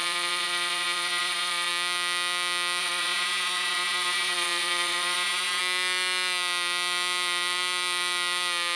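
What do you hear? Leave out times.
SAM 35 special edition 0.5cc model diesel engine turning a propeller, running with a steady high-pitched buzz at about 10,700 rpm. Its needle is set just a little rich, backed off from peak.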